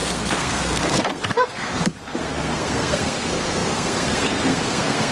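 Steady rushing hiss of a shallow stream running over stones, with a short drop in level about two seconds in.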